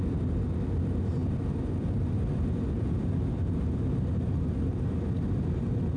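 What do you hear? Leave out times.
Airbus A320 in flight, heard inside the cabin: a steady, loud, low roar of airflow and engines, with a faint steady hum within it.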